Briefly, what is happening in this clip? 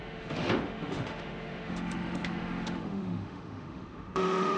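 Heavy wooden loading ramps knocking a few times against a steel trailer deck while a 5-tonne excavator's diesel engine idles.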